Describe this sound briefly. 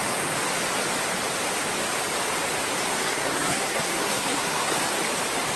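Nantahala River flowing.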